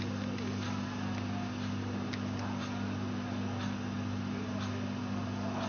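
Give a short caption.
A steady low hum, with faint distant voices and scattered faint clicks.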